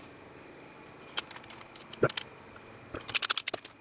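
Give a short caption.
Hands handling a thin plastic-film solder paste stencil and strips of tape over a circuit board: irregular clusters of crinkles and sharp clicks with short pauses between them.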